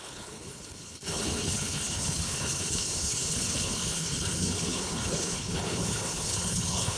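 Brazing torch flame burning steadily on the copper joint of a new filter drier as it is brazed in; the loud, even rushing sound starts suddenly about a second in, after a softer hiss.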